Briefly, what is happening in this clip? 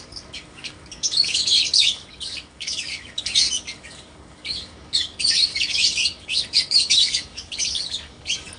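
A flock of lovebirds chattering.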